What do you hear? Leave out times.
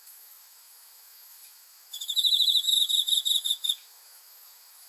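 A cricket singing.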